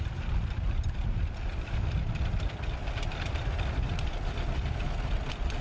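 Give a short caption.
John Deere two-cylinder tractor engine running steadily while pulling a grain binder, with the binder's sickle and mechanism rattling and clicking throughout as it cuts grain.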